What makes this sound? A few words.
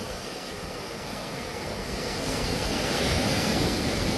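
waves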